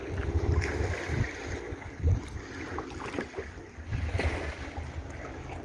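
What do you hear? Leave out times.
Small waves lapping at the shoreline and against boathouse pilings, with a few light splashes.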